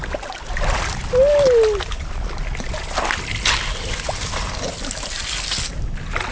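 Water trickling and splashing from a homemade 120-volt electric pump setup drawing lake water, with a steady low rumble under it. There is a short falling tone about one and a half seconds in and a few sharp clicks around three and a half seconds in.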